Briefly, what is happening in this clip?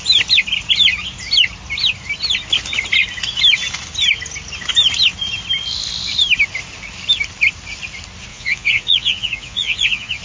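A flock of two-week-old Cornish Cross meat chicks peeping continuously, many short high falling peeps overlapping.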